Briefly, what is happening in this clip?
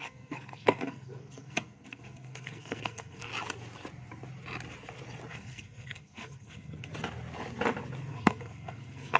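Hands handling a cardboard box and crinkling clear plastic wrapping, with scattered clicks, taps and rustles.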